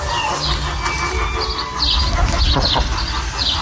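Brahma hens pecking corn kernels from a bare palm, a few quick soft taps about three seconds in, over a faint series of high chirps.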